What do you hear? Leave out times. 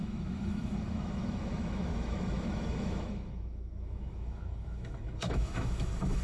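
Suzuki Vitara's 1.4 Boosterjet turbo four-cylinder petrol engine idling just after a keyless start, heard from inside the cabin as a steady low rumble.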